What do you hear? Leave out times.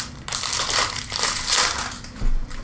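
Foil trading-card pack wrappers crinkling and tearing as a pack is ripped open and the cards are pulled out, in a run of short rustling bursts.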